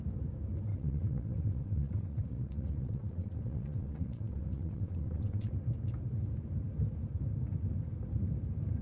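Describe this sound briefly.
Car running over a rough, muddy dirt road, heard from inside the cabin: a steady low rumble of engine and tyres with scattered small knocks and rattles from the bumps.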